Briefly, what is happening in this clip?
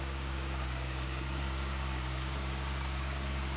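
Chinese-made mini excavator's engine running steadily up close.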